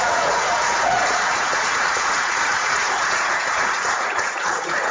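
Audience applauding loudly, with a few voices whooping in the first second or so.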